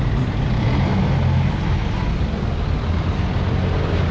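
Steady street traffic close by: motor vehicles running past on the road, a steady low engine hum under general road noise.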